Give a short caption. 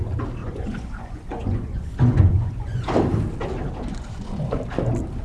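Water lapping against the hull of a small boat sitting on the sea, with a few short knocks.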